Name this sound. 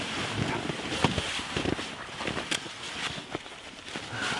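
sleeping bag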